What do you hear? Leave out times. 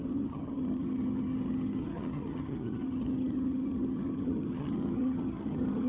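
Yamaha YZ125's two-stroke single-cylinder engine revving up and down repeatedly while the dirt bike is ridden.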